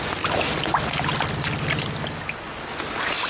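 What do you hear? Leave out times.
Water splashing and dripping as a small trout is handled and lifted out of a stream, over the steady rush of the current.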